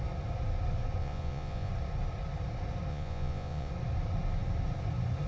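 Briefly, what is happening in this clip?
Lennox EL296 gas furnace running in heat mode: a steady rumble from its blower and inducer motors, with a constant motor hum.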